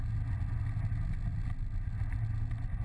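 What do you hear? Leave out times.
Polaris 800 twin-cylinder ATV engine running at a steady, moderate pace on a dirt trail, heard close up from a camera mounted on the machine: a constant low engine hum with no sharp revs.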